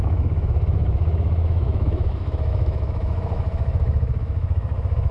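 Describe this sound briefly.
Motorcycle engine running steadily while the bike is ridden slowly along a dirt track, a low, even engine note throughout.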